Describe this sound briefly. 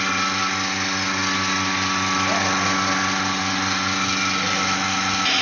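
The 1.5 HP vacuum pump of a single-bucket milking machine running with a steady mechanical drone.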